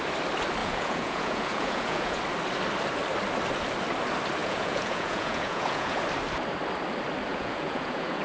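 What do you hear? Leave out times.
Steady rush of a shallow mountain creek running over rocks.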